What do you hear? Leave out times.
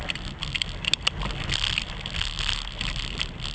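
Mountain bike riding along a dirt trail. A steady low rumble of wind and vibration on the action camera's microphone runs throughout, with frequent rattles and clicks from the bike over bumps.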